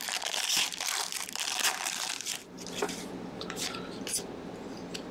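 A foil trading-card pack, a 2023 Panini Legacy Football hobby pack, is torn open and its wrapper crinkled by hand for about two and a half seconds. After that it is nearly quiet, with a few faint clicks.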